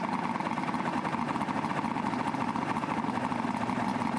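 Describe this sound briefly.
Yamaha 200 HP two-stroke V6 outboard engine catching and starting, revving briefly.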